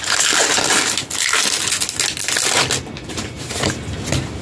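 Foil booster-pack wrapper crinkling as it is handled and torn open. The crackle is densest for the first three seconds, then gives way to lighter rustles and a few clicks.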